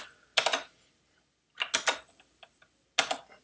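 Computer keyboard keys tapped in about five short, scattered clusters of clicks, the keystrokes that switch the screen from a browser window to a full-screen slide.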